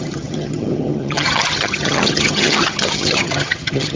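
A hooked fish splashing at the water's surface beside the boat as it is reeled in: a quick run of splashes starts about a second in and goes on until the fish is swung out of the water near the end.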